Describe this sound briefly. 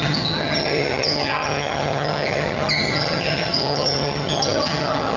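Basketball game sounds echoing in a gym: a ball bouncing repeatedly on the hardwood floor amid indistinct voices of players and spectators calling out.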